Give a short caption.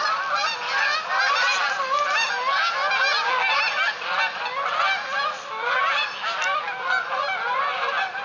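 A large flock of geese flying overhead, many birds honking at once in a dense, overlapping chorus.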